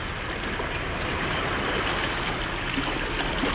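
Steady, faint background hiss with a few soft clicks.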